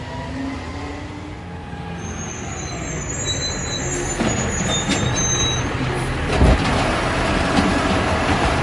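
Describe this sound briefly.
Automated side-loader garbage truck at work, its diesel engine running hard to power the hydraulic arm as it lifts and dumps a cart. Sharp knocks of the cart against the truck and rising hydraulic whines come through over the engine.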